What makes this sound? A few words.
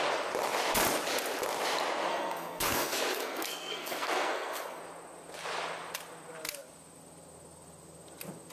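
shotgun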